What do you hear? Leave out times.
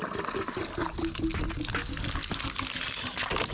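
Water pouring and splashing in repeated dousings, with short sharp splashes and a gurgling pitch that slides down as it runs.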